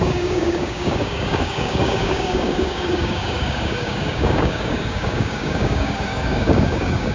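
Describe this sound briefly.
JR East 209-series electric train pulling into the platform and slowing, its wheels clacking over rail joints.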